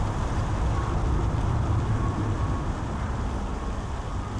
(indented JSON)
{
  "title": "Tempelhofer Feld, Berlin, Deutschland - afternoon in December, ambience",
  "date": "2018-12-22 15:40:00",
  "description": "relatively quiet early winter afternoon at the poplars\n(SD702, AT BP4025)",
  "latitude": "52.48",
  "longitude": "13.40",
  "altitude": "42",
  "timezone": "Europe/Berlin"
}